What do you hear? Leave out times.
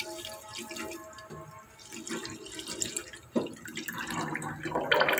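Milk sloshing and dripping in a steel saucepan as a spatula stirs it, with faint irregular clicks and scrapes.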